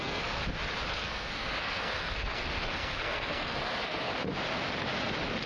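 Small waves breaking and washing around in the shallows, with wind rushing on the microphone. Two short knocks stand out, one about half a second in and a sharper one past the middle.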